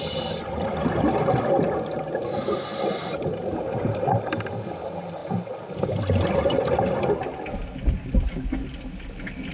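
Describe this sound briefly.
Scuba regulator heard underwater.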